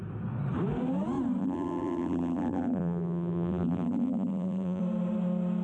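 The four brushless motors and tri-blade propellers of a 5-inch FPV freestyle quadcopter whine, their pitch rising and falling with the throttle. The pitch climbs about a second in and stays high briefly, drops sharply near three seconds, climbs again, then settles to a steadier, lower tone.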